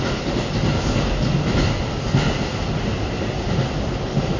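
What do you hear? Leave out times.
R211A subway car running between stations, heard from inside the car.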